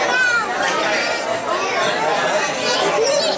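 Many people talking at once, with high children's voices among them: the steady chatter of a busy, crowded dining room.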